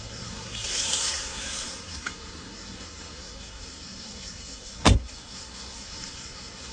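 A car door is swung shut with one heavy thump near the end, over a steady low rumble.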